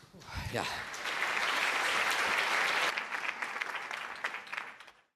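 Audience applauding: the clapping builds about half a second in, holds for a couple of seconds, then fades and breaks off abruptly just before the end.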